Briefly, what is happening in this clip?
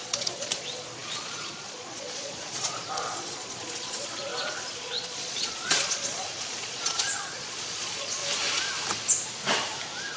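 Dry leaf litter crackling in scattered sharp clicks.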